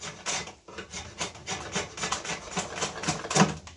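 A dull drawknife shaving the side of an Osage orange bow stave in a quick, irregular run of short scraping strokes.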